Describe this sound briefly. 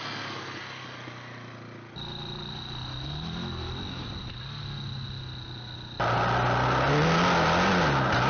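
Yamaha Warrior 350 quad's single-cylinder four-stroke engine revving up and down repeatedly under throttle, in a run of cut-together takes.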